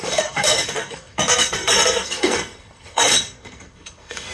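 Dishes clinking and scraping as a small ceramic bowl and metal dish are handled, in a run of clatters with a sharp knock about three seconds in.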